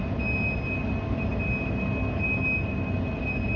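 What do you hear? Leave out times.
Reversing alarm of a loaded mining haul truck beeping steadily as the truck backs up, over the low running of its diesel engine and the plant's machinery.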